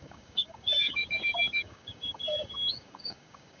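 High-pitched vehicle horn beeping in quick pulses, then held in one steady blast, with crowd voices underneath.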